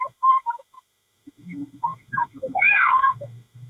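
Short pitched chirping calls from an animal, repeated several times, then a longer, louder call about three seconds in.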